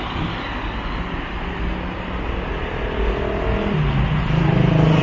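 City street traffic: motor vehicle engines running, with one engine's steady note growing louder about three and a half seconds in.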